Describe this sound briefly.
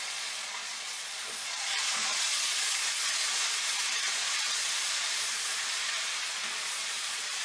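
Ground masala paste sizzling in hot oil in a non-stick pan as it is scraped in from a steel bowl and stirred with a wooden spatula.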